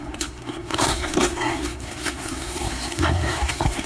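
Cardboard box flaps being pulled apart along a freshly slit tape seam, with a few sharp rips and scrapes of cardboard, the loudest about one and a half seconds in. A short child's voice follows just after.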